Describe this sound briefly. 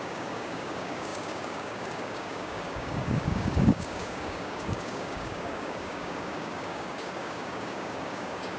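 Steady rushing outdoor background noise, even and unbroken.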